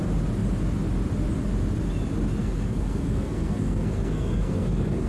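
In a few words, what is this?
wind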